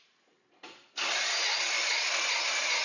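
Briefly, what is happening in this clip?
A Toyota 4A-FE four-cylinder engine cranked on its starter motor with the spark plugs removed, for a compression test on the hot engine.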